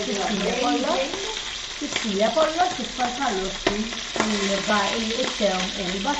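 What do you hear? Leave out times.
Lamb shanks frying in pans on a gas range, a steady sizzle, with a woman's voice talking over it.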